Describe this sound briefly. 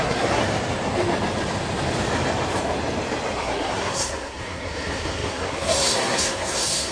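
Norfolk Southern freight cars rolling past on jointed track.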